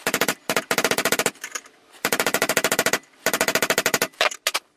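Hammer tapping a 1-inch steel pipe that drives a new ball bearing onto an induction motor's 25 mm rotor shaft by its inner race: four runs of rapid, ringing metal-on-metal taps, about ten a second, then a few single taps near the end. It is the sound of the bearing being seated on the shaft.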